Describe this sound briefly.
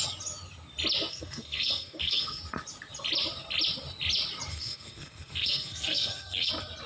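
Small birds chirping, short high notes repeated in quick runs of four to six with brief gaps between runs.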